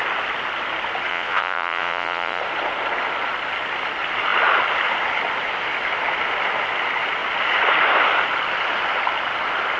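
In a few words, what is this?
water lapping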